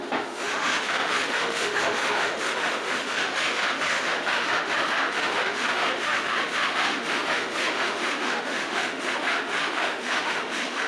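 A plastic hand squeegee rubbed hard over vinyl lettering on a work table, burnishing it in quick, even strokes at about three or four a second.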